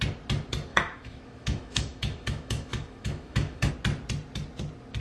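Stone pestle pounding garlic cloves in a stone mortar, crushing them coarsely: a fast, even run of knocks, about four a second.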